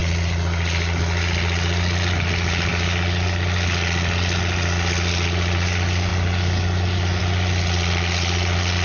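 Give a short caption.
Caterpillar D6 crawler bulldozer's diesel engine running steadily under load as the dozer pushes earth with its blade, a deep, constant hum.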